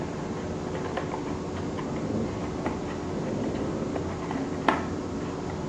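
Folded origami paper units being handled and slotted together: soft crinkles and small clicks of paper, a sharper click about five seconds in and a short burst of crinkling near the end, over a faint steady hum.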